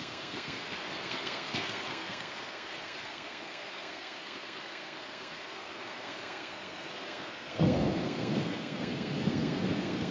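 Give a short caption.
Steady rain in a tropical storm.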